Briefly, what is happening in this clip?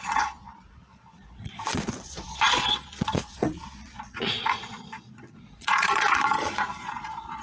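Small wooden tippe top spun inside a metal frying pan, scraping and clattering against the pan bottom in bursts.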